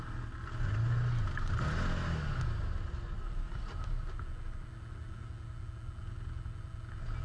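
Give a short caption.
Can-Am Commander side-by-side's V-twin engine running, heard from inside the cab, revving up and easing off several times as the machine drives along a gravel trail.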